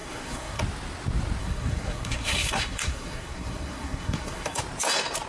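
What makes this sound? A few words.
hand tool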